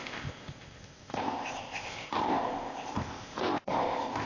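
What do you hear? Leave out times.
Tennis ball hit back and forth in a rally.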